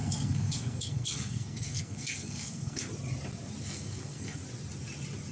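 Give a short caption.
Street-stall wok cooking.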